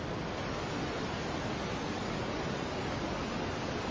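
Steady, even rushing noise of heavy rain and floodwater.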